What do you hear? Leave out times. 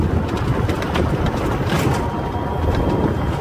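Golf cart driving over snow: the rumble and crunch of its tyres, with wind buffeting the microphone.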